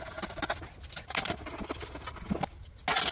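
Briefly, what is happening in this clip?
Irregular metal clicks, taps and light scrapes of bolts and hand tools as the oil pan goes onto a GM 4L80E automatic transmission.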